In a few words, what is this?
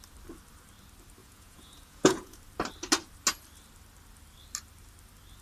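hand tools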